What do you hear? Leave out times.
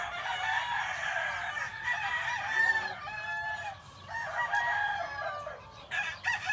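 Gamecocks crowing, several overlapping one another, with clucking between the crows.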